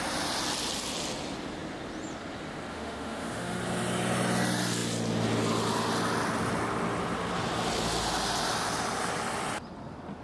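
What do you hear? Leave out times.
Road traffic passing close by.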